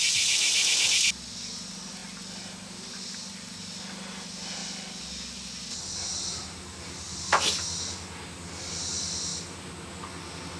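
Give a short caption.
Insects in summer woodland making a dense high hiss, with footsteps crunching on a dirt path.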